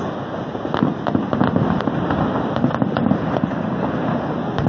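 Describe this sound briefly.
Fireworks show going off.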